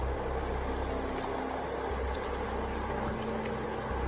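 Watery chilli-bean sauce with mince simmering in a non-stick wok while a slotted spatula stirs through it, a steady soft bubbling hiss with a low hum underneath.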